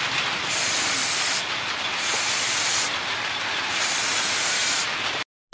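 Aerosol spray-paint can hissing in about four bursts of roughly a second each, spraying black paint onto the forged steel axe head.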